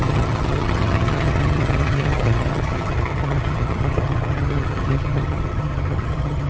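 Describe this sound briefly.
Small flatbed truck's engine idling with a steady low rumble.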